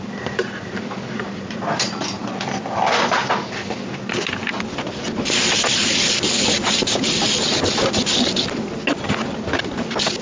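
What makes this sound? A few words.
spray can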